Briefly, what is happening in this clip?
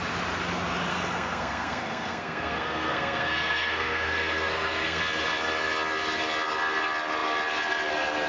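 Boeing 757 turbofan engines.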